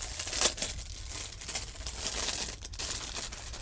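Thin clear plastic packaging bag crinkling and rustling as it is handled, opened and the plastic sculpting tools are slid out of it. The loudest crackle comes about half a second in.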